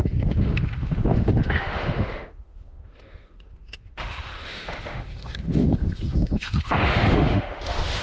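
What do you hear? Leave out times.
Shallow seawater sloshing and splashing as a freshly speared grey mullet is gutted and rinsed by hand, with wind rumbling on the microphone.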